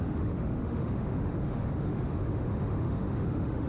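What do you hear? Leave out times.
Fountain 47 powerboat with triple Mercury 1350 engines running at speed: a loud, steady rush of wind and water with a deep engine drone underneath, unchanging throughout.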